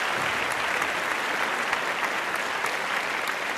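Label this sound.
applause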